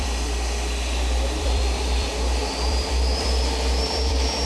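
A steam-hauled special train running, a steady rumble with wind buffeting the microphone in uneven gusts. A faint high whine slowly rises in pitch through it.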